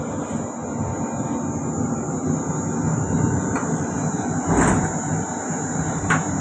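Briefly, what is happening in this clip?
Goods lift running, driven by a 2 hp ADK brake motor through an NMRV 090 worm gearbox (ratio 1:60) on an inverter. It makes a steady mechanical hum with a high, steady whine over it. A few sharp knocks come through.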